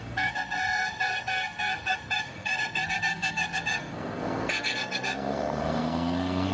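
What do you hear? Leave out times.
Truck air horns sounding over and over as heavy trucks pass: long held chords and rapid runs of short blasts, over diesel engines and tyre noise.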